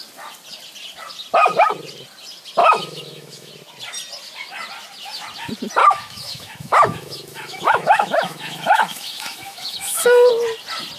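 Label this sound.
dog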